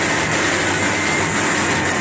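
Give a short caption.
Steady, loud din of a packed crowd, an even wall of noise with no clear beat or rhythm.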